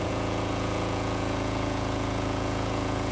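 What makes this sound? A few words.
diesel engine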